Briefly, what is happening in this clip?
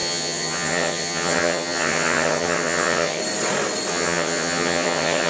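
Derma DX700 handheld vacuum cleaner running with a steady whine over rushing air as its small brush nozzle is worked over a mattress; the pitch wavers a little as the nozzle moves.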